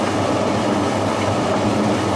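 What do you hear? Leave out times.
Hoover VisionHD VHC 681B condenser tumble dryer running on its bone-dry sensor cycle: a steady hum from the motor and fan as the drum turns, with scattered light clicks from the tumbling load.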